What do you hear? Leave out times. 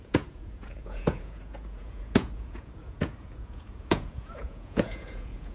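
A rugby ball slapping into hands as it is caught and passed back one-handed.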